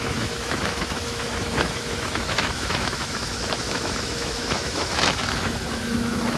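Motorboat running, its engine a steady hum with wind buffeting the microphone; the hum grows stronger about five and a half seconds in.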